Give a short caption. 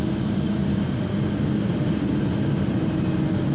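John Deere 8500i forage harvester chopping maize, with a tractor and silage wagon running alongside: a steady heavy engine drone with a constant hum.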